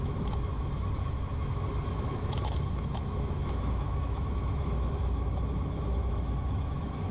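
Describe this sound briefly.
Honda ST1300 Pan European's V4 engine running steadily while riding, mixed with wind and road noise.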